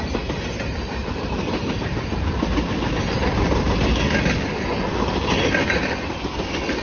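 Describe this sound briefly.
Freight cars of a CSX manifest train rolling steadily past, a continuous rumble with the steel wheels clacking over the rails.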